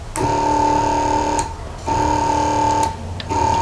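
An old electric bilge pump running dry, its small motor humming steadily in three bursts of about a second each as its lead is touched on and off the battery terminal, with a click at each contact. This is the pump that sticks, here still turning over.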